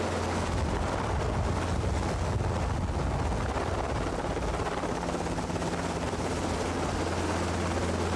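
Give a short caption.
Robinson R22 helicopter heard from on board.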